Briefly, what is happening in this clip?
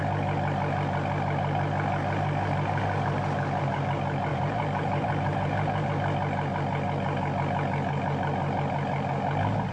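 Dodge Charger Scat Pack's 392 (6.4-litre) HEMI V8 idling steadily, heard from behind the car at the exhaust.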